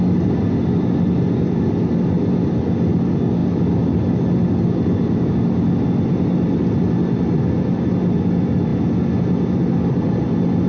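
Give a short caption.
Steady, unchanging drone of an Airbus A321-211 airliner's CFM56 jet engines and airflow, heard from inside the cabin, with a constant low hum.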